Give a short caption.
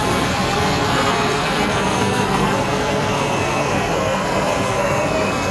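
Tractor engine running steadily, close and loud, while pulling a silage wagon.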